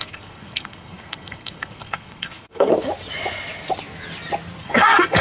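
A chicken gives two loud squawking clucks near the end, after a shorter sound about two and a half seconds in, with faint scattered clicks in between.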